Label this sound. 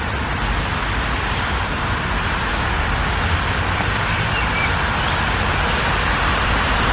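traffic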